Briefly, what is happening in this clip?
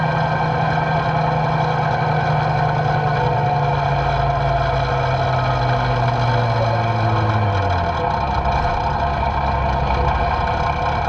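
The 1942 Diamond T 980's Hercules six-cylinder diesel running as the truck moves slowly, with a steady engine hum.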